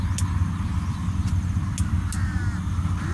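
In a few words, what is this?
bird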